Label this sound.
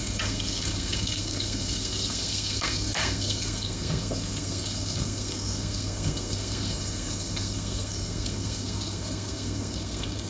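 frying food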